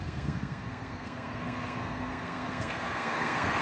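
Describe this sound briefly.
Street traffic: a car drives past close by.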